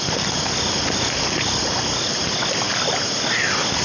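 Steady high chirring of insects, with a few faint clicks and taps scattered through it.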